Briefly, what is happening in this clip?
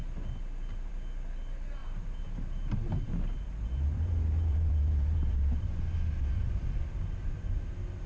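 2011 Honda Civic with a 1.4-litre petrol engine on the move.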